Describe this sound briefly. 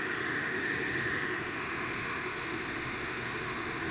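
SuperFlow flowbench running steadily, pulling air through the port of a cylinder head: a loud rushing hiss over a steady hum.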